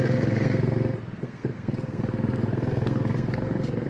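Motorcycle engine running close by with a steady, rapid firing note; it drops off briefly about a second in, then comes back a little quieter.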